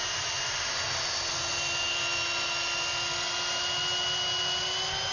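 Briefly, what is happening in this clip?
Cordless drill spinning a reamer through a new bronze valve guide in an aluminium cylinder head, lubricated with Windex, to ream the guide to size.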